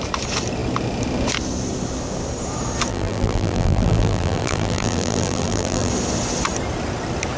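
Outdoor background noise: a steady low rumble that swells briefly about three and a half to four and a half seconds in, with a few sharp clicks scattered through it.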